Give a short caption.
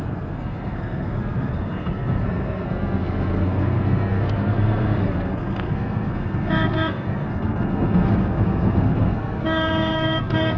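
Car engine and tyre noise heard from inside the cabin of a moving Maruti Suzuki Swift, a steady low rumble.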